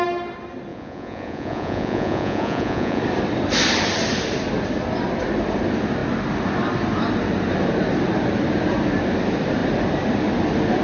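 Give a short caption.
A passenger train running steadily along a station platform: a continuous rumble of coaches and a locomotive passing, with a few sharp clanks.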